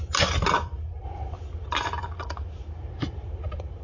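Sharp metallic clicks and clinks from a tin of wet cat food and a spoon being handled: a quick cluster of loud ones in the first second, another about two seconds in, and small clicks between.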